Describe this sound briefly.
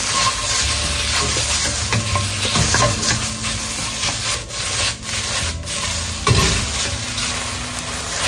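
Marinated beef slices sizzling in hot oil in a wok as they are stirred and broken up, with frequent scrapes and clicks of the utensil against the wok.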